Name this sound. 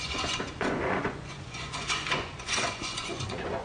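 metal handling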